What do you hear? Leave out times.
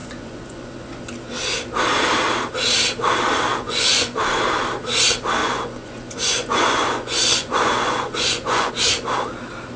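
A person slurping instant ramen noodles and chewing.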